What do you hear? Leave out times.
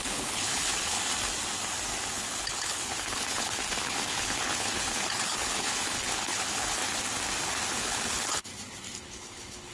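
Pancakes sizzling in a hot non-stick pan as saffron syrup is spooned over them.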